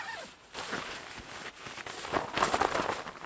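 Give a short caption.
A hiker's footsteps squelching through wet grass and mud.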